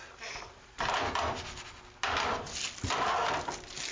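Plastic wrappers of individually wrapped cheese slices crinkling in loud bursts as the slices are peeled out, with a sigh at the start.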